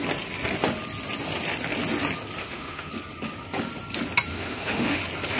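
A wooden spatula stirring and scraping thick tomato and masala paste in a clay pot over a steady frying sizzle, with a sharp tap against the pot about four seconds in.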